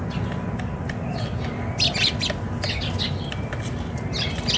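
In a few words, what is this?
bird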